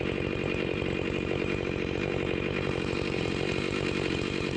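Husqvarna 592 XPG two-stroke chainsaw idling steadily, with an even, fast engine pulse and no revving.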